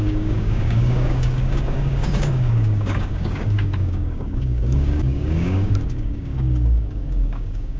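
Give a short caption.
Off-road 4x4 engine running and revving, heard muffled from inside the cabin.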